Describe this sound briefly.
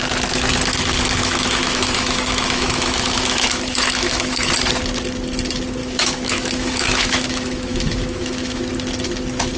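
The small battery-powered motor of a rotating butterfly cat toy, whirring with a steady hum.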